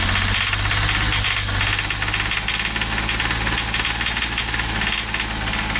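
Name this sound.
car engine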